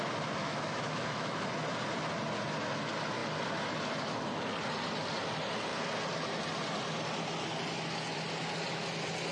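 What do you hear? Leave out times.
Diesel engine and machinery of a tracked Vögele Super 1800-1 asphalt paver running steadily at close range while it lays asphalt.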